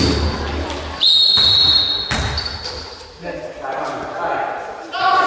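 Youth basketball game in a gym hall: the ball bouncing and thudding, with a loud, high-pitched squeal starting about a second in and lasting just over a second, and a shorter one before it. Voices of players and spectators echo in the hall.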